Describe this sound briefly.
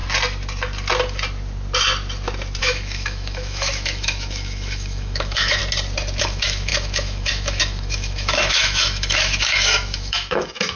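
A flat screwdriver and pliers prying and scraping at the rusty pressed-steel body of an old toy cement mixer truck: many small metal clicks, scrapes and clinks, with a low steady hum underneath for much of the time.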